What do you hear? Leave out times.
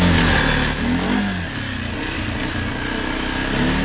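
Arctic Cat Alterra 700 ATV's single-cylinder engine revving up and down over and over as the quad is ridden under throttle.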